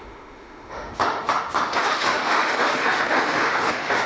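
Audience starts applauding about a second in, many hands clapping together.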